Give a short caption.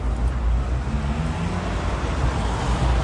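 Road traffic on a city street.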